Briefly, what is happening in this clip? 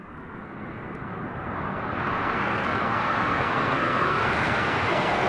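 Douglas DC-8 jet airliner taking off.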